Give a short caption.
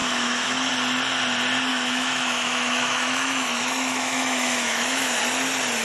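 Pro stock pulling tractor's turbocharged diesel engine revving up under the load of the sled.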